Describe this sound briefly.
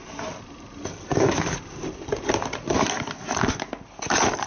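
Stiff waterproof fabric of an Ortlieb Ultimate 6 Classic handlebar bag being handled in both hands: irregular rustling, creasing and crackling as the bag is turned and pulled open.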